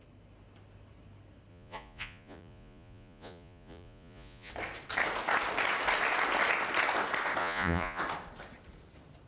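A few sharp clicks of snooker balls being struck and colliding about one and a half seconds in, then audience applause for about four seconds.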